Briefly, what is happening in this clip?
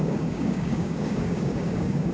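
Passenger train carriage of the State Railway of Thailand running along the track, heard from its open side: a steady rumble of wheels on rail with clacking over rail joints.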